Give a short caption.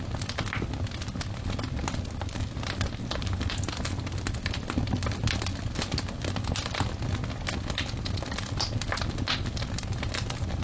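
Apple Pencil tip tapping and sliding on the iPad Pro's glass screen while drawing: scattered light clicks over a faint low hum.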